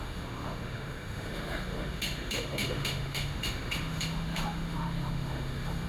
Zhongzheng Rd., Hukou Township - Walking on the road
Walking on the road, Through the market, Traffic sound